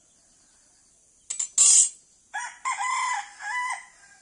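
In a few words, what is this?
rooster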